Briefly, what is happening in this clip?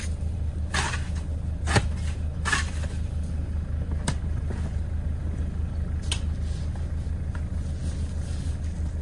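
Snow shovel striking and scraping at packed snow around a stuck car's front tire.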